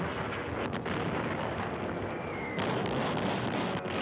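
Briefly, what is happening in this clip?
Bombing raid.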